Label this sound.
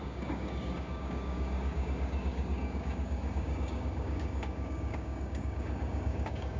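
locomotive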